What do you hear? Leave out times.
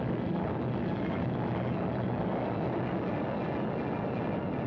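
Continuous low rumbling roar of an atomic blast and its blast wave over a trench, on an old newsreel soundtrack.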